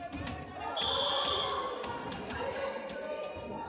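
Indoor volleyball being played on a hardwood gym court: sharp hits of the ball and short high shoe squeaks on the floor, one about a second in and another near the end, all echoing in the large hall.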